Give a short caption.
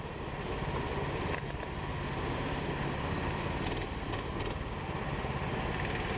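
Go-kart engine running hard through a lap, heard from on board the kart.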